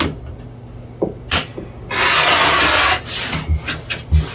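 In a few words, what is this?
rotary cutter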